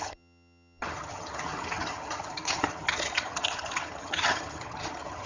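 Bubble wrap rustling and crinkling as it is pulled off a box by hand, over the steady hiss of heavy rain. The sound drops out to silence for a moment just after the start.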